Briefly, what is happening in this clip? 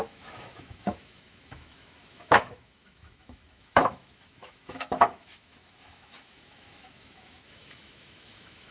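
Old wooden planks knocking and clattering as they are lifted, dropped and stood against a plank wall.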